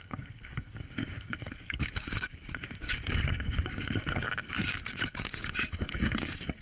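Handling noise of a body-worn action camera being jostled: irregular knocks, scrapes and rustling close to the microphone, busier from about one and a half seconds in, over a steady rushing noise.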